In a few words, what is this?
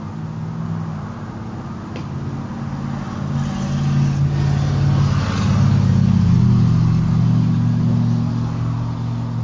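vehicle engine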